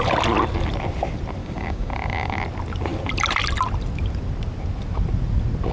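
Water splashing and dribbling as a bass is let go over a boat's side into the lake, with a short splash at the start and a sharper one about three and a half seconds in. A brief buzzy sound comes about two seconds in.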